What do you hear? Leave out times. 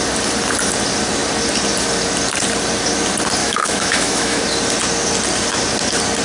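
Norfolk terrier eating dry kibble from a bowl.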